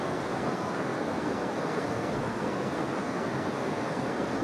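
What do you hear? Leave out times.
Steady rush of river water at a weir: an even roar of flowing water that stays the same throughout, with no distinct knocks or engine notes standing out.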